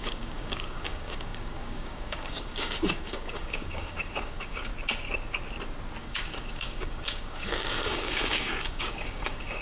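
Close-up eating sounds: chewing and mouth noises, with scattered sharp clicks of metal chopsticks against the dishes. About seven and a half seconds in there is a short rushing noise lasting about a second.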